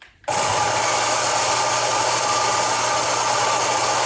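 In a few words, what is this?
coffee grinder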